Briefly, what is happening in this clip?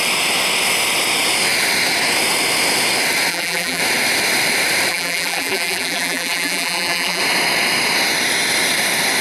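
Handheld gas blowtorch burning with a loud, steady hiss as its flame burns integrated circuit packages, whose plastic casings catch fire, to get at the gold inside.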